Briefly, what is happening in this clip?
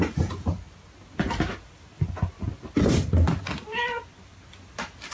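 Scuffling and several dull thumps as a mother cat holds down and grooms a kitten on a tatami mat.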